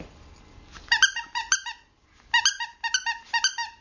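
Squeaky plush toy squeezed by hand in two runs of quick, high squeaks, the first about a second in and the second, longer run from about two and a half seconds in.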